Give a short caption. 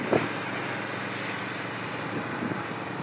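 An ATV engine running steadily close by.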